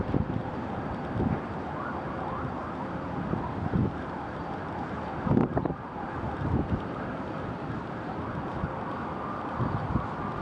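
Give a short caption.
Wind gusting and buffeting the microphone.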